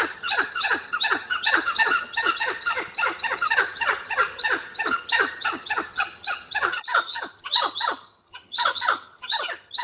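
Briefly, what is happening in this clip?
A titi monkey calling.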